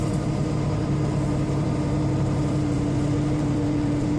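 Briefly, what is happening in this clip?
City transit bus heard from inside the passenger cabin, its engine and drivetrain running with a steady drone and whine.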